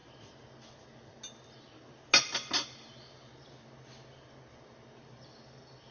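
Kitchenware clinking: a light tick, then about a second later three quick, sharp clinks close together, over a steady low hum.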